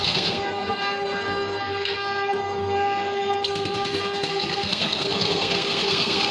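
Electric wood lathe turning a large log while a hand-held chisel cuts into it: a steady whine runs under a rough scraping hiss from the cut. The hiss eases about half a second in and comes back about three and a half seconds in.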